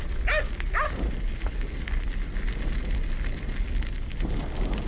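A border collie gives three quick barks in the first second. Under them runs the steady crunching rumble of bicycle tyres rolling on a gravel path, with wind buffeting the microphone.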